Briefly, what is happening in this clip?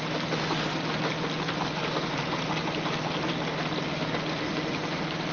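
Vintage laundry machines running: a steady motor hum under a constant noisy churn with small clicks, unchanging throughout.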